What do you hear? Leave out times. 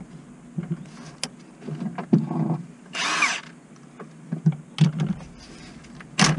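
Hand socket ratchet clicking on a bolt on the van's gearbox, with clanks of the metal socket and extension bar against the fittings.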